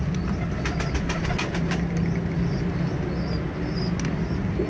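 Domestic pigeons cooing low in a loft, over a steady low hum, with a few light clicks in the first two seconds.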